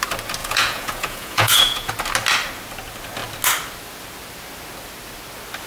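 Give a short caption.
Sharp, irregular clicks from a hand-squeezed jerky gun as ground-beef jerky strips are pressed out onto a plastic Nesco dehydrator tray.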